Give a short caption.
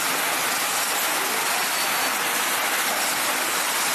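Steady hissing background noise of a factory workshop.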